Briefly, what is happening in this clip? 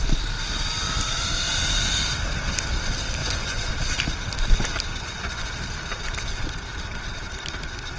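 Small electric motorcycle riding on a wet road: a thin motor whine that rises in pitch as it speeds up, over wind rush and tyre hiss on wet asphalt.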